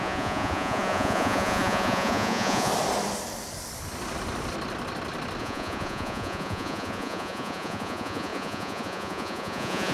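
A fire engine driving past, its engine and tyre noise swelling and then falling away about three and a half seconds in. After that a steady engine noise from fire engines running at the scene.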